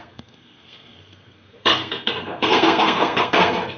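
Metal spatula scraping and knocking against a wok as cooked vegetables are tipped out of it into a pot: a quiet start, then a quick run of clattering scrapes from about two seconds in.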